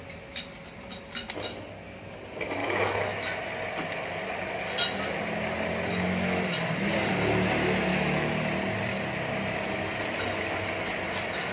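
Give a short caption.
A few light metal clinks as the lathe's tool post is handled.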